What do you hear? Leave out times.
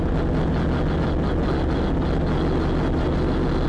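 V8 Supercar's V8 engine heard from inside the cockpit, running loud at steady revs.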